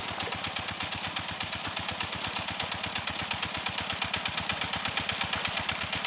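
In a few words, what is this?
hand tractor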